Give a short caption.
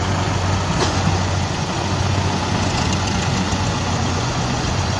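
Farm tractor diesel engines working hard, pulling on a tow line.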